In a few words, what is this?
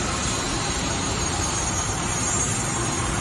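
factory noise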